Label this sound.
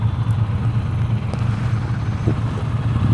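motorcycle engine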